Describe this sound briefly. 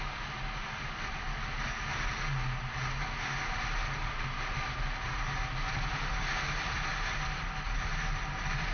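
Yamaha FZ6 inline-four engine running at highway speed.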